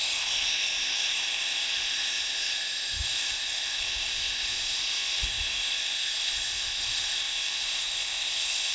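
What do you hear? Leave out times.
Gas brazing torch flame hissing steadily while it heats the workpiece for silver brazing.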